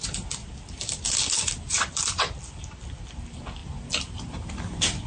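Boiled crawfish head being eaten and picked apart: irregular crunching and chewing, with scattered sharp clicks of the shell.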